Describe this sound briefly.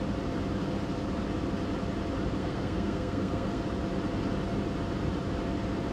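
Front-loading tumble dryer running: a steady whirring hum from its motor and fan.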